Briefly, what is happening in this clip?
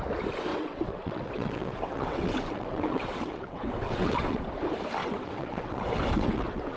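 Shallow river current running over stones, a steady rushing hiss, with wind gusting on the microphone in low rumbles.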